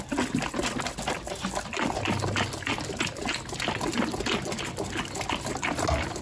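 Milk sloshing inside a capped jar being shaken by hand to mix in kefir culture, in quick irregular splashes after a brief silent start.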